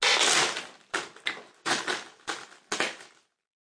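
Close-up crackling, crunching noises: one longer crunch about a quarter second in, then about six short crackles at uneven intervals.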